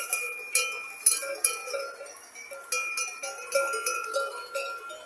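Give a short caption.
Sheep bells clanking irregularly as the flock grazes, a jumble of ringing metallic strikes throughout.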